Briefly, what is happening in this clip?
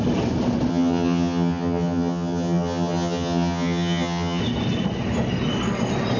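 ÖBB electric locomotive hauling a car-train of passenger coaches and car-carrier wagons rolling past along a platform: a steady rumble of wheels on rail.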